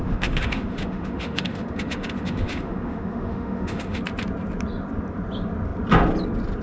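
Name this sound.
rooster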